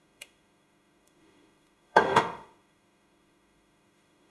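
Two quick metallic knocks a little over two seconds in, from the emptied tomato tin knocking on metal, with a faint click before.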